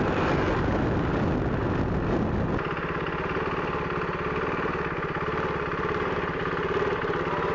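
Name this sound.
motorcycle engine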